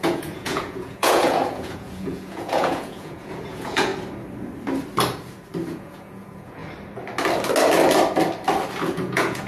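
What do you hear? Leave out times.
Irregular knocks and clatters of household things being handled and put away while tidying a room.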